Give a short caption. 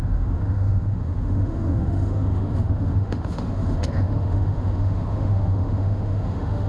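Steady low rumble of a van's engine and tyres heard from inside the cabin while driving along a road.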